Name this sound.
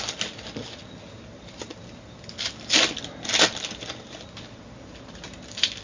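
foil wrapper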